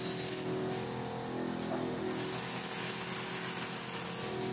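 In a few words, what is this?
machine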